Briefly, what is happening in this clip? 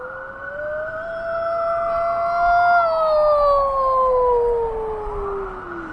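A girl imitating a siren with her voice.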